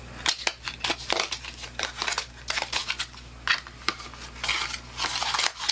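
Cardboard box of a makeup compact being handled and opened, with the compact slid out: a busy run of rustles, scrapes and small clicks.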